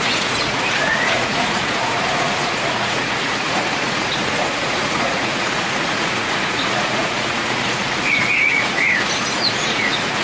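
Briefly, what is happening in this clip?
Steady rain shower falling on a garden, an even hiss throughout.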